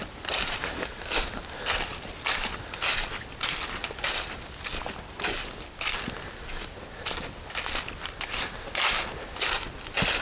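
Footsteps through a thick layer of dry fallen leaves on a forest floor, at a steady walking pace of about two steps a second.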